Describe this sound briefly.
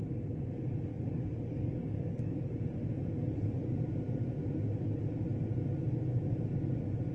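Boeing 777 airliner cabin noise.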